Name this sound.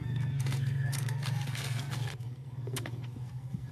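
chicken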